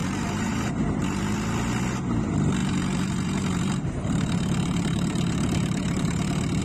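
Diesel tractor engines running hard and steady in a tug-of-war pull, two tractors straining against each other under heavy load.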